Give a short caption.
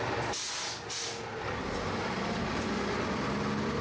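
Diesel engine of a Peterbilt 320 automated side-load recycling truck running, with a steady whine from the Labrie Helping Hand arm's hydraulics and a few thumps of carts.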